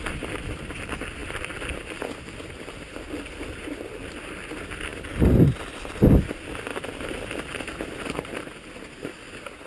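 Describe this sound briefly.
Mountain bike rolling along a snow-covered trail: a steady rumbling hiss from the tyres and the bike, with many small clicks and rattles.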